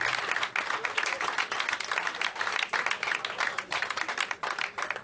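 A small audience clapping: a dense patter of separate claps that stops abruptly near the end.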